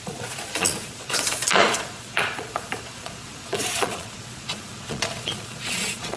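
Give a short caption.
Scattered clicks and knocks from handling a straight-line mat cutter: a measuring stop set on its rail and a sheet of mat board slid into place under the cutting bar.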